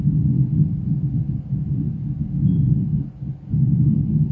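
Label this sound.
microphone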